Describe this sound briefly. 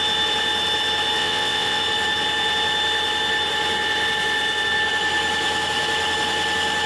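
Big lathe deep-hole drilling hard steel with a long carbide-tipped drill. The cut and the machine give a steady high whine over a constant hiss of through-drill coolant spraying from the hole.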